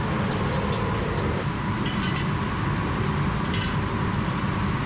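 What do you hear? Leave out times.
Commercial wok range running with a steady loud rush, with water boiling in a carbon-steel wok as diced tomatoes are blanched.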